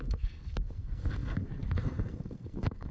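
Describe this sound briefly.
Wind buffeting the microphone on an open boat, a loud uneven rumble, with several sharp knocks and clicks.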